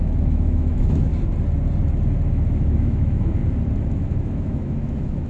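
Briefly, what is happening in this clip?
Inside a MAZ-103T trolleybus under way: a steady low rumble from the road and running gear.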